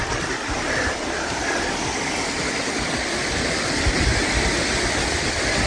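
Steady rushing of a tall waterfall, about a 70 m drop, heard on the approach and growing slightly louder, with low bumps of wind or handling on the microphone.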